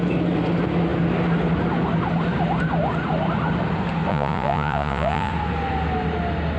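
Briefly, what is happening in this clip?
Steady traffic noise from a nearby toll road, a continuous low rumble and hum of passing vehicles.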